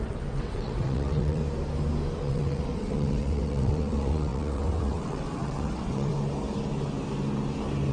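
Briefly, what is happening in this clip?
Diesel engine of a small wheeled street-cleaning loader running steadily, its spinning front brush sweeping snow with a rushing noise.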